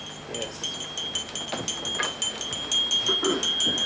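Wind chimes tinkling: many light, quick high strikes over a steady high ringing note.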